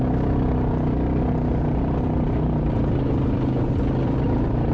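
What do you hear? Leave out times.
A boat's engine running steadily at a constant speed, with no change in pitch.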